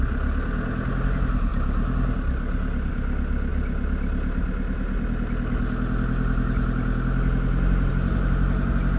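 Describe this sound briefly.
Open-sided safari vehicle's engine running steadily as it drives slowly along a grassy track.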